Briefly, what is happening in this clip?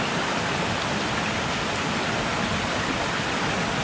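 Shallow mountain stream rushing steadily over rocks in a riffle: an even, unbroken water noise.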